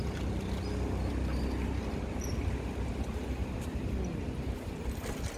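Outdoor city street noise: a steady low rumble of traffic.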